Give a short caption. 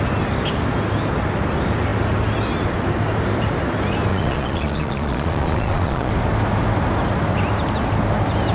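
Outdoor ambience: a steady low rumble and hiss, with small birds chirping.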